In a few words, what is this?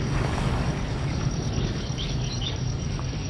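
ambience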